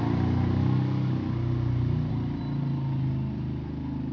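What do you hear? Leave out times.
Small motorcycle engine, loud close to the exhaust, pulling away and fading steadily as the bike rides off down the street.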